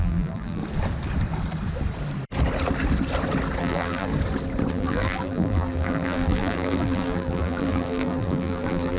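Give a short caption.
Wind on the microphone and choppy water splashing against the hull of a Hobie Outback kayak under way, with a faint steady hum beneath.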